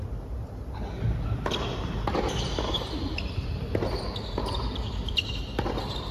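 Tennis ball bouncing on the hard court and struck by rackets in a doubles point, a series of sharp, irregular hits, the loudest about five seconds in, in a large indoor arena.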